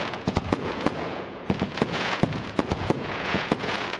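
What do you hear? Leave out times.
Aerial fireworks going off in rapid succession: a dense run of sharp bangs and pops that overlap one another, broken by a few brief lulls.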